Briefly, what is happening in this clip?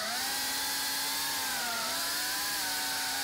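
FPV quadcopter's brushless motors and propellers whining, picked up by the camera on the drone, the pitch shifting with throttle.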